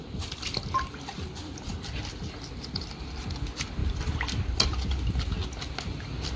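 Saltfish being rinsed by hand in a metal pot of water: light splashing and dripping, with scattered small clicks as a knife scrapes scales off the fish.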